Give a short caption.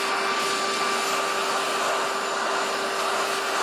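Vacuum cleaner switched on, its motor whine rising quickly to a steady pitch, running while it sucks up metal drill shavings from the sheet-metal van roof.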